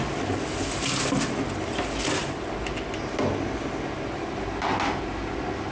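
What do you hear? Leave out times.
Top-loading washing machine washing a load of leafy vegetables: a steady machine hum with short, irregular swishes and sloshes of water.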